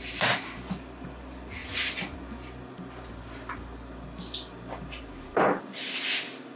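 Bread dough being kneaded by hand in a plastic bowl: soft squishing and rustling, with a little salted water poured in from a glass about four seconds in. Two sharp knocks, one about half a second in and a louder one about five and a half seconds in.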